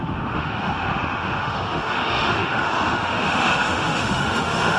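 Twin-engine jet airliner on approach, coming in low, its engine noise a broad, steady rush growing louder as it nears.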